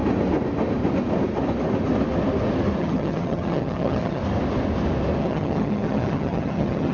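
Freight train cars (boxcars and tank cars) rolling past close by: steady noise of steel wheels running on the rails, with faint scattered clicks.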